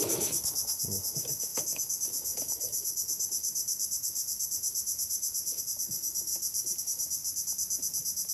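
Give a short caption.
Loud, steady chorus of insects chirring high and with a fast pulse, from the riverside vegetation. A few light knocks of gear being handled on the wooden boat deck sound under it.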